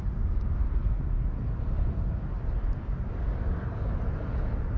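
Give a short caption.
Wind buffeting the microphone: a steady, fairly loud low rumble that flickers with the gusts, with no voices.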